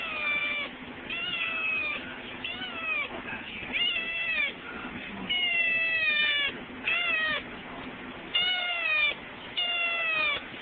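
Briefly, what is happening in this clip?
Kitten meowing again and again.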